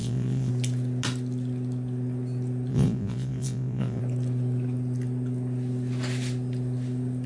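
A drinking glass set down on a hard surface with a single sharp knock about three seconds in, over a steady low hum and a few soft clicks.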